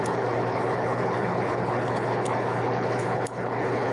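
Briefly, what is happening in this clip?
Sightseeing boat's engine running steadily, heard on board: a constant low drone with an even rushing noise over it.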